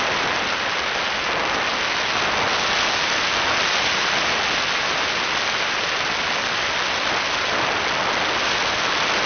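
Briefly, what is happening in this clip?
Loud, steady rush of airflow over the onboard camera's microphone on a Raptor FPV model plane in flight, mixed with the noise of its motor and propeller.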